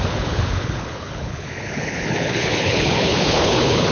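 Small waves breaking on a shingle beach, one wave building and washing up the stones in the second half.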